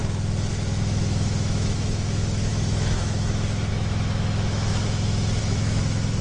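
Harley-Davidson Ultra Limited's V-twin engine running steadily, with wind noise rushing over the helmet microphone.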